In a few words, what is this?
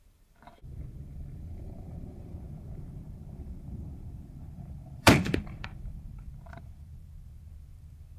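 rifle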